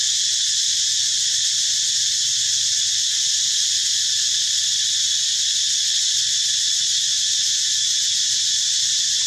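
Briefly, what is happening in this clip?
Steady, high-pitched insect chorus, a continuous shrill buzz that doesn't change or break, under a low rumble.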